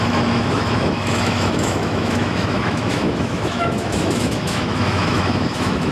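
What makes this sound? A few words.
diesel locomotive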